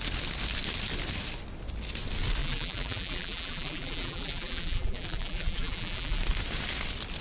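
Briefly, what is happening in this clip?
Pine branches handled close to the microphones, their needles rubbed and brushed together in a continuous bristly rustle.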